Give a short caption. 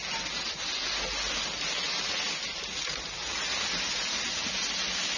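Crackling rustle of a garment being handled and unfolded, swelling and easing.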